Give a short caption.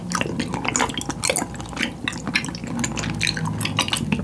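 Close-miked wet eating sounds: a wooden spoon clicking and scraping against a glass bowl of milk tea, with slurping and soft chewing of chewy tapioca pearls in many short, irregular wet clicks and smacks.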